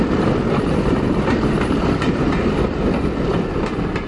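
Train running along the track: a loud, steady rumble with scattered clacks of wheels over rail joints, beginning to fade near the end.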